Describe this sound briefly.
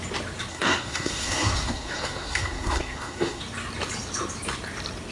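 Someone chewing a crunchy high-fibre wheat cracker topped with bacon jam.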